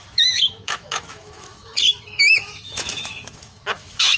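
Javan myna calling: sharp whistled notes that warble up and down, mixed with short harsh rasping notes. A flurry of wing flapping comes near the end.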